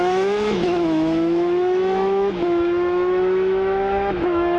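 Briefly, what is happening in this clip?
Rally car engines at full throttle, revving up through the gears.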